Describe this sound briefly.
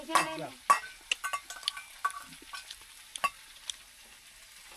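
Pork stir-frying in a pan: a steady sizzle under repeated clicks and scrapes of a spatula or ladle against the pan.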